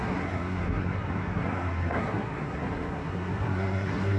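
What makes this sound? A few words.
freight train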